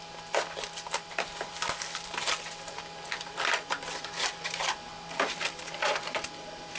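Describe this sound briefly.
Packaging being handled and torn open by hand as a mini box of trading-card packs is opened.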